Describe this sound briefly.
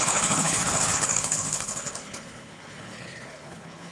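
A small engine running, heard in two stretches.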